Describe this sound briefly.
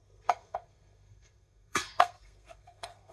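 A spoon tapping and scraping against a plastic container and a stainless steel bowl as turmeric powder is spooned onto raw fish: several light taps, some in quick pairs.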